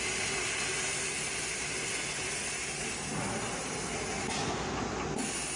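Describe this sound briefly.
Laser cutting machine running while it cuts a plywood die board: a steady hissing rush of air from the machine, with a few brief sharp clicks.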